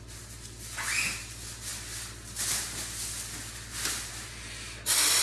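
Forced breaths drawn through an O2 Trainer handheld breathing-muscle trainer, the air rushing through its resistance mouthpiece. A few short, softer breath sounds come first. Near the end one long hard breath gives a loud steady hiss of about a second, then cuts off.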